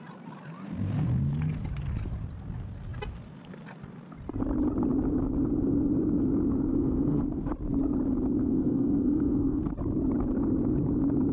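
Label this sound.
bicycle ride noise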